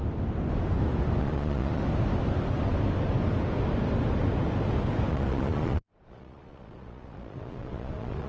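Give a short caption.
Steady loud rushing of river water.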